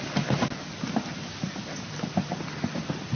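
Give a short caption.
Hoofbeats of a Connemara gelding on a sand arena.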